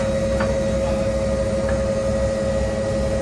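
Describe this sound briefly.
Large mobile crane's diesel engine running steadily, a low drone with a constant hum, as it lifts a counterweight slab.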